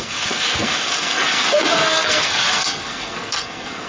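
Tree branches being cut back with a hand pruning saw: a rough rustling and scraping of wood and leaves, loudest about two seconds in, with a few sharp clicks near the end.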